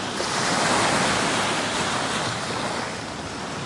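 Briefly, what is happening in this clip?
Small waves breaking on a sandy beach and washing up the shore.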